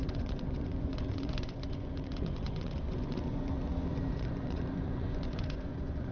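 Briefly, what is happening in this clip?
Steady drone of a Mitsubishi Fuso Aero Ace diesel coach's engine and tyres, heard from inside the passenger cabin at expressway speed.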